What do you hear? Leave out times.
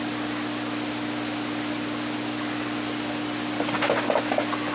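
Steady low hum in a quiet room.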